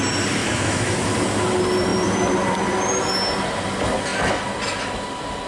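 Class 230 D-Train diesel-electric multiple unit (rebuilt London Underground D Stock) pulling away and receding down the line. Its running noise fades gradually under a steady whine, with a few wheel clicks over the rail joints about three and a half to four and a half seconds in.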